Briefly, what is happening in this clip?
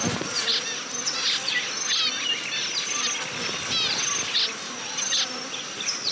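Outback field recording.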